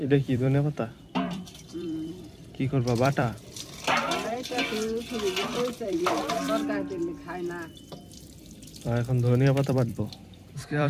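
Water running from a tap and splashing over leafy greens as they are rinsed in a plastic basket, with a voice talking over it.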